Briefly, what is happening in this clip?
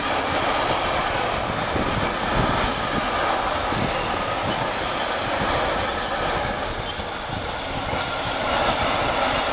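Container freight train hauled by a ČD Cargo class 363 electric locomotive rolling past at close range. The steady rumble of the wagons comes in suddenly as the locomotive arrives and carries on unbroken, with a high, thin wheel squeal over it.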